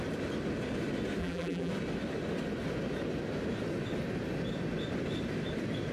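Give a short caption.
Norfolk Southern freight train cars rolling past at close range: steady, loud noise of steel wheels running on the rails as car after car goes by.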